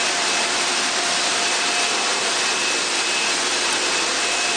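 A steady, loud rushing noise like running machinery or air handling, with a few faint steady whining tones running through it.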